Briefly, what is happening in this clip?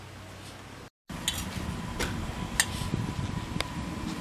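A steel spoon clinking sharply a few times against a small stainless steel bowl as oil is stirred in it, over a steady low background hum.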